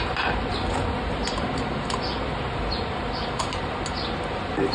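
Two sharp hammer taps on a rocker-arm pin in a TVS Sport motorcycle cylinder head, followed by scattered small metallic clicks as the pin is pushed home with pliers, with a few more clicks near the end.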